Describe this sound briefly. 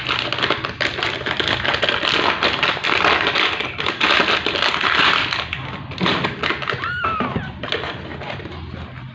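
Foil pouch of powdered milk formula crinkling and rustling as it is handled and scooped from, with many small clicks and taps.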